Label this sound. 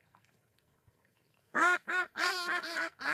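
duck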